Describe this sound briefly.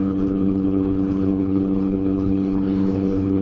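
Kawasaki Z900's inline-four engine under way at road speed.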